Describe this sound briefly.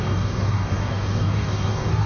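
Busy street noise.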